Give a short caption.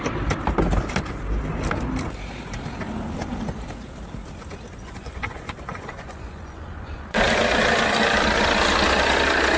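Metal clicks and clinks of a socket wrench and loose sockets, irregular, as fasteners in the wheel-arch liner are worked.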